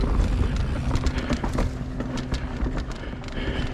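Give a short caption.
Polygon mountain bike ridden over rough singletrack: tyres on dirt and rocks, with a rapid, irregular clatter of knocks from the bike over the bumps above a steady low rumble.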